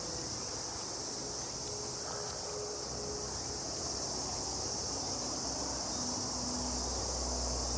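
Steady, high-pitched chorus of summer insects droning without a break. A low rumble underneath grows stronger over the last two seconds.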